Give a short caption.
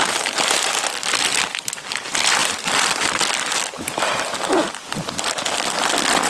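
Rustling and crackling of brush and leaves as a hiker pushes along a forest trail.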